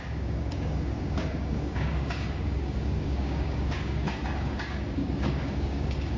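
A series of about ten irregular sharp knocks and clicks over a steady low rumble.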